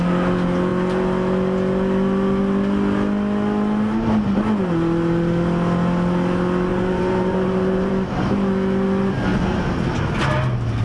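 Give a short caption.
Renault Clio RS race car's four-cylinder engine heard from inside the cabin, pulling hard with its pitch climbing slowly.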